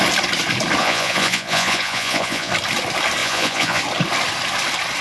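Water splashing, dripping and running as clothes are hand-washed in plastic basins: wet clothes lifted out and scrubbed, and wrung so the water pours back into the buckets, in an uneven series of splashes.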